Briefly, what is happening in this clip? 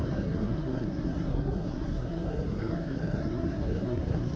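Motorcycle engine running and road noise, picked up by a bike-mounted action camera while riding in slow city traffic.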